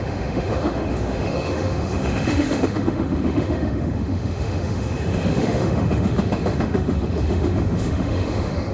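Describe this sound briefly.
Intermodal freight train's double-stack container cars rolling by: a steady rumble of steel wheels on the rails, with clacking over the rail joints.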